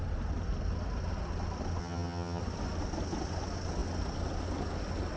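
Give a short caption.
Large-scale model steam train running past on a curved raised garden-railway track.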